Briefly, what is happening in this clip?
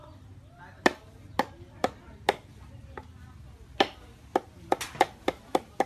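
Knife chopping on a round wooden cutting board.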